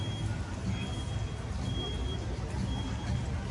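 A vehicle's reversing alarm beeping about once a second, each beep about half a second long, over a low background rumble.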